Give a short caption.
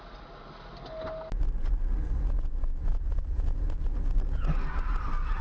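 A car driving: after a quiet hum, a sudden loud low road-and-wind rumble with crackles.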